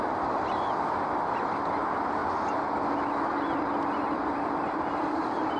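Large flock of birds passing overhead, a dense, steady din of many birds calling, with short high calls picked out on top and a faint low hum underneath.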